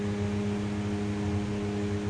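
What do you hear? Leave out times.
Steady electrical hum.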